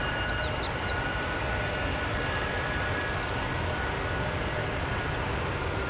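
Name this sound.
jet engine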